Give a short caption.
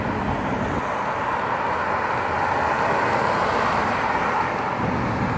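A red Ferrari convertible drives slowly past.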